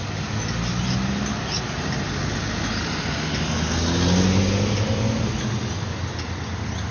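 Road traffic passing close by: cars and a van driving along the street. The loudest pass comes about three and a half to four and a half seconds in, with an engine note rising in pitch.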